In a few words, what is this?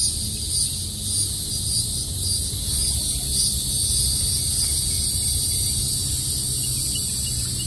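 insects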